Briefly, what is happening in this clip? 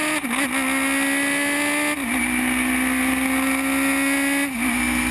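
Formula BMW single-seater's engine at full racing speed, heard onboard: the pitch climbs steadily under load and drops sharply at each gearchange, several times, over a constant rush of wind and road noise.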